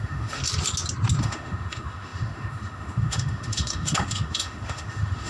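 Light clicks and taps of a plastic spoon scooping flour and tipping it into a bowl of thin batter, with one sharper click about four seconds in.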